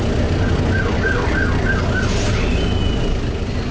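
Mercedes-Benz O405 city bus running along the road, heard from inside the cabin: a steady low diesel engine drone with road noise. About half a second in, a run of five short high chirps comes about three a second, then a brief high whistle-like tone.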